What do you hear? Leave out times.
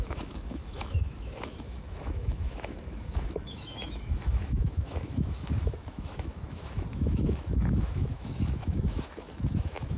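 Footsteps of someone walking along a path and onto grass, with irregular low thumps and rumbles from a hand-held camera. A few faint bird chirps.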